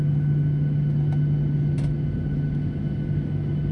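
Cabin noise of a Boeing 737 airliner taxiing: a steady hum of the jet engines and cabin air with a constant low tone, and one light click about two seconds in.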